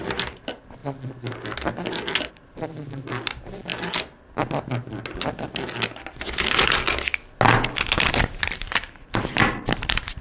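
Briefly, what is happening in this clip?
Plastic felt-tip markers clicking and clattering as hands pick them up off paper and gather them into bundles.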